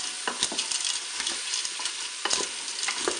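Chorizo and courgette sizzling in the bowl of a Cookeo multicooker on its browning setting. Dry tagliatelle is dropped in and worked with a wooden spoon, giving a sharp knock at the start and scattered knocks and scrapes against the bowl.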